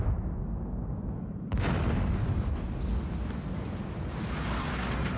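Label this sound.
building demolition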